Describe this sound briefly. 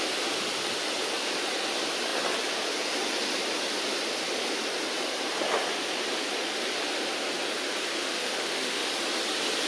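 Steady, even rushing noise of outdoor ambience, with a few faint ticks scattered through it.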